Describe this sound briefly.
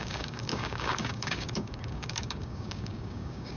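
Footsteps crunching on a thin crust of icy snow over grass: irregular crisp crunches, with a faint low hum underneath.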